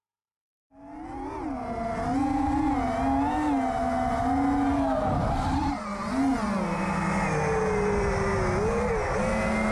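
FPV quadcopter's brushless motors and 5-inch propellers whining at close range, the pitch rising and dipping as the throttle changes, with wind rush. The sound starts abruptly about half a second in.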